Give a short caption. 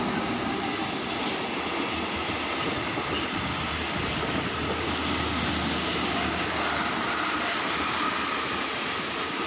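A diesel-hauled State Railway of Thailand passenger train rolls past close by on the adjacent track, its coaches' wheels rattling over the rails with a high squeal.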